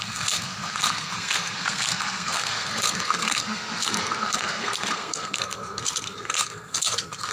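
Footsteps crunching on gravel at a walking pace, about two steps a second, over a faint steady high hum.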